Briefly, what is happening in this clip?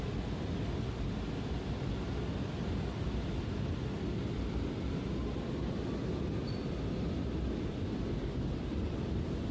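R179 subway car running at speed, heard from inside the car: a steady low rumble of wheels on the rails.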